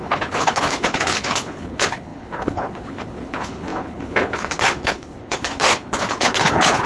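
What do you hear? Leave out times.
White plastic reflector sheet of an LED TV backlight being peeled off thick double-sided tape: irregular crackling and ticking.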